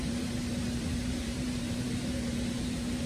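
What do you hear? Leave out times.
A steady mechanical hum: one constant low tone over an even hiss, unchanging throughout.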